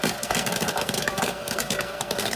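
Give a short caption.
Popcorn kernels popping in the heated kettle of a Nostalgia CCP510 popcorn maker, over the machine's steady hum.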